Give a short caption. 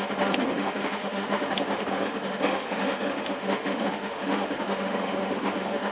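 Rally car engine idling steadily, heard from inside the cabin with the car stationary.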